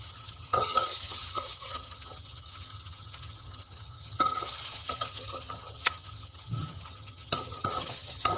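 Hot oil sizzling in a kadhai while a metal slotted spoon scrapes and clicks against the pan, scooping out lightly fried onion, tomato and garlic.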